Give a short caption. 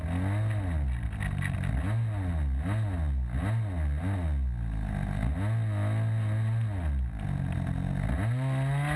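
OS 55 AX two-stroke glow engine on a model aircraft, heard from close on the airframe, running at low to part throttle with its pitch repeatedly rising and falling as the throttle is worked.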